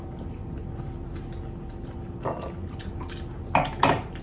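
Fried chicken being eaten and handled at a dinner table: low room noise with light clicks of food and tableware, then short louder handling or crunching noises about two and a half seconds in and twice near the end.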